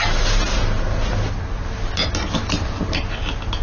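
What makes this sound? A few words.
spoon and bowl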